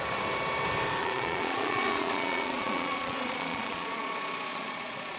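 Radio-controlled scale model of a Robinson-type helicopter flying close by: a steady whine of motor and rotor over the rushing of the blades, growing louder to a peak about two seconds in and then easing off.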